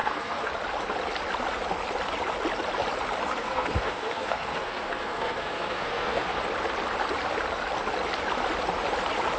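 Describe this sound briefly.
Steady running water, a stream-like rush with trickling.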